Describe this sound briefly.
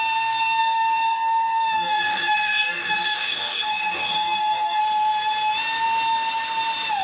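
Steam whistle of the Pt47-65 steam locomotive giving one long, steady blast as the train departs.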